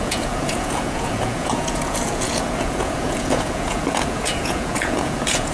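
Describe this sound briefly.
Crispy fried chicken being eaten up close.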